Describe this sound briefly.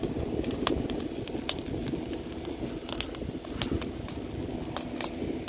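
Wood fire crackling, with frequent sharp pops and snaps over a low steady rumble and hum.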